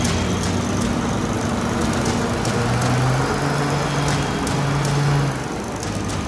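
Homemade pontoon hovercraft running on its engines, the fans pushing a steady rush of air. The engine note gets louder about two and a half seconds in and eases back near the end.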